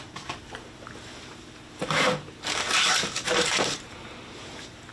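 Snack packaging crinkling and rustling as a wrapped snack is pulled out of a cardboard box, in several short bursts starting about two seconds in and lasting about two seconds.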